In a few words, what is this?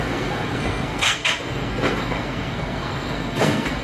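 kitchen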